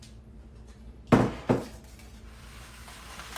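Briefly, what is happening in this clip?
Kitchenware knocking on a countertop as a glass measuring jug and other items are set down.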